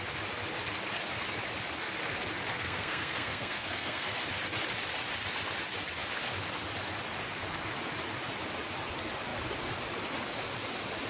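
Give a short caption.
Mountain stream rushing and splashing between boulders: a steady, even hiss of running water.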